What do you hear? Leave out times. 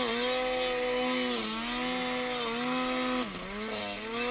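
Turbocharged mountain snowmobile, an M1200 with a Twisted Turbo kit, riding through deep powder.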